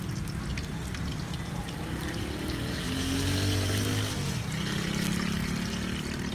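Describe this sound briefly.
Street traffic rumbling, with a motor vehicle passing close.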